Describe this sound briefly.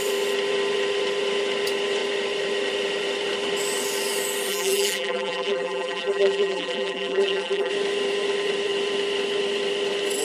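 Steady hum of a spinning grinding wheel.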